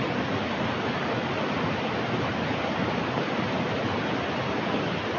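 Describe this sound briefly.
Steady rush of a fast-flowing, muddy river pouring over a rocky waterfall.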